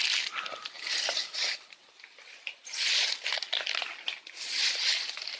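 Rustling and crackling of dry leaves and bamboo undergrowth being brushed and trodden through, in three uneven bursts.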